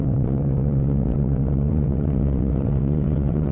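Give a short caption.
Motorcycle engine running at road speed, with wind rushing over the microphone; the engine note shifts a little a couple of times as the speed changes.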